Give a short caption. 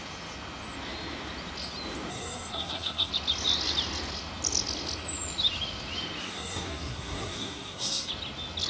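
A flock of house martins calling in flight overhead.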